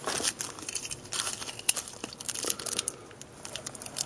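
Small package being torn open and crinkled by hand, with irregular crackling and rustling in fits and starts.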